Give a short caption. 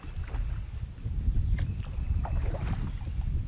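Wind rumbling on the microphone while a canoe is paddled, the paddle dipping and splashing in the water with a few light ticks and knocks.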